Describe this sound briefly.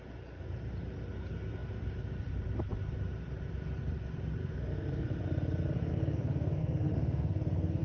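Motor scooter being ridden.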